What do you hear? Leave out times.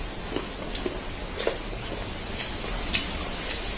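Close-up eating sounds of two people eating chicken curry and rice with their hands: chewing and lip smacks with a scatter of small irregular clicks, and fingers working food on steel plates.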